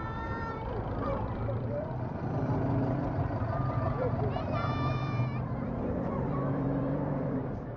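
Minibus engines running steadily as the buses drive past, with children's voices calling out over them and one high, held call about five seconds in.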